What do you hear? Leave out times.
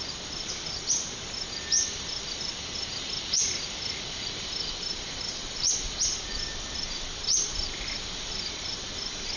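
Chorus of insects.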